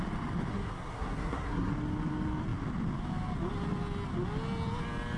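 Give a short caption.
Yamaha R6 RJ15's 600cc inline-four engine running at high revs under hard acceleration at very high speed, with heavy wind rush. Its pitch climbs slowly, with several sudden drops as it shifts gear or the throttle eases.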